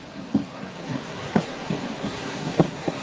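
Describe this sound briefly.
KiHa 48 diesel railcar running along the line: a steady engine and running noise with a whine, peppered with many sharp clicks and knocks from the wheels on the track.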